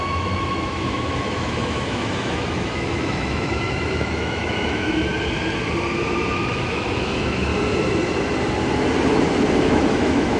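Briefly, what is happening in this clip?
Perth suburban electric multiple-unit train leaving a station platform.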